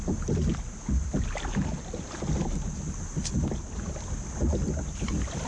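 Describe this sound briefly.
Rippling river water splashing and gurgling against a plastic kayak's hull as it runs through a riffle, with wind buffeting the bow-mounted microphone.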